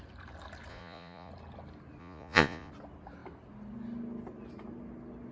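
Coffee poured from a glass carafe into a beer-bong funnel, faint. About two seconds in comes one sharp clack as the glass carafe is set down on a wooden table. A low steady hum follows near the end.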